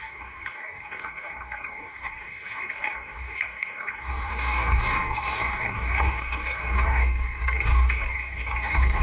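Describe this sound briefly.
Wind buffeting the microphone and water rushing along a sailboat's hull.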